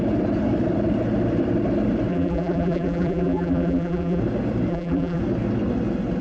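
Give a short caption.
Engine of a wooden passenger longboat running steadily as the boat pulls away from the landing.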